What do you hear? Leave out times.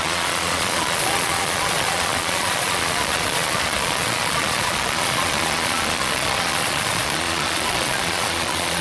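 Small woodland waterfall spilling over rock ledges into a pool: steady rushing water, growing louder as it is approached.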